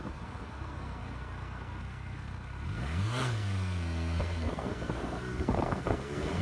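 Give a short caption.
Kawasaki Versys 1000's inline-four engine running at low speed.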